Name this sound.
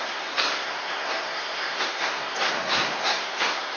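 cutlery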